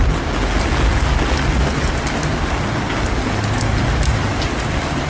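Steady rain falling, with scattered sharp ticks of drops landing close by and an uneven low rumble underneath.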